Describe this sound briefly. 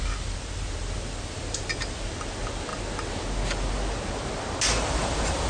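Scattered small clicks and taps of metal tools handling a thin copper ashtray.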